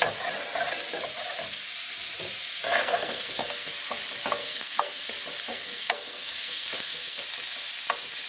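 Ground beef sizzling in a frying pan that is running too hot, pushed and broken up with a utensil as it cooks. There is a steady sizzle with stirring and scraping, and a few sharp clicks of the utensil against the pan, one near the start and three spread through the rest.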